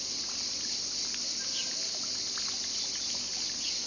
Troulos, Greece - poolside ambience
A quiet morning by the pool before too many people are awake. The cicadas are chirping and the hotel puppy has a go at one of the cats. Bliss in the early warm sunshine.